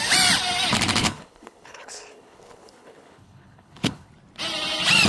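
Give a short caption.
Bosch GDR 18V-LI cordless impact driver driving self-tapping screws through a steel ladder bracket into a timber joist: two bursts of rapid hammering.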